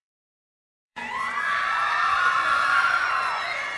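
A crowd of fans cheering and shouting, many high voices at once, starting suddenly about a second in after silence.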